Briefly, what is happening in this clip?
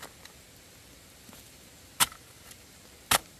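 Chickens clucking.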